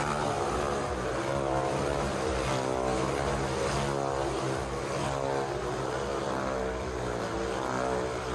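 Motorcycles riding inside a steel-mesh globe of death, their engines rising and falling in pitch again and again as they loop around the sphere.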